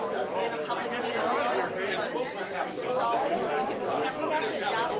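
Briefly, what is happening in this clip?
Indistinct chatter of several people talking at once, with overlapping voices and no one speaker standing out.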